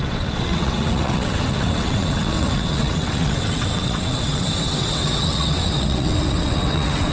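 JCB backhoe loader's diesel engine running, a steady low rumble with a thin, steady high whine over it.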